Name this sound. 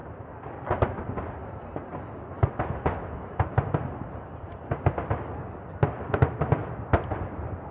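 fireworks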